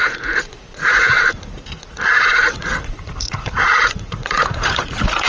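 Ice-fishing reel being cranked in short whirring bursts about a second apart as a hooked burbot is reeled up, with a few clicks near the end.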